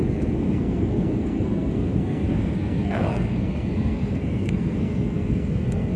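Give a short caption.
Steady cabin noise inside a passenger jet on its descent: a low, even rumble of engines and airflow with a faint steady hum.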